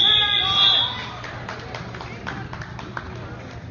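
A referee's whistle blown once: a single steady, high tone about a second long, heard over voices.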